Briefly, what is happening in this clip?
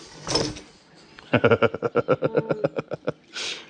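A 36-volt, 1000-watt electric minibike motor pulls away hard, its whine rising steadily in pitch as the bike accelerates.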